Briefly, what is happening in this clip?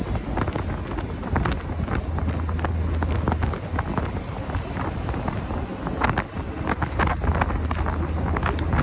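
Straight-piped Cat C15 diesel semi truck engine running loud under way, its deep exhaust note dropping off briefly a few times and coming back stronger, with wind rushing over the microphone.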